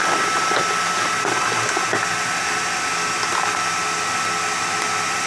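A few light clicks and taps of plastic multimeter test leads and probe tips being handled, mostly in the first two seconds. Under them runs a steady hiss with a faint, high, steady whine.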